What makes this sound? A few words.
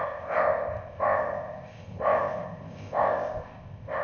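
dog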